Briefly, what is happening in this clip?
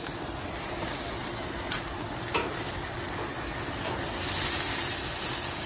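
Steady sizzling hiss from a gas grill with food still cooking on it, with a few light clicks of metal tongs against the grill.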